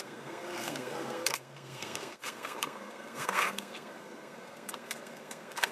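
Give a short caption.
Handling noise of a plastic LCD monitor being reassembled: scattered clicks and knocks of the plastic case and stand, with scraping and rustling as the monitor is lifted and turned over.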